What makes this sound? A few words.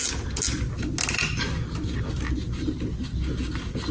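wrench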